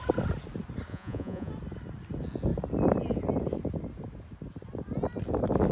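Outdoor park background: indistinct voices of people nearby, rising a little about halfway through, mixed with handling noise close to the microphone.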